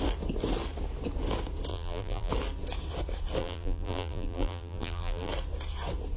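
Close-miked crunching of matcha-dusted ice being bitten and chewed, with a metal spoon scraping and digging through the ice in the bowl: a dense, irregular run of crisp cracks and scrapes.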